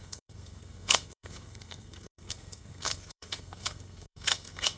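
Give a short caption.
Plastic 3x3 Rubik's-type cube being turned fast in the hands during a speed-solve.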